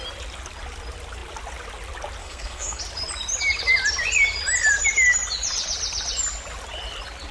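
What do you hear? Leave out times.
Small birds chirping and trilling over a steady hiss.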